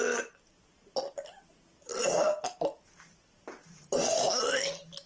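Three short, loud non-speech vocal sounds from a person, each about half a second to a second long and about two seconds apart.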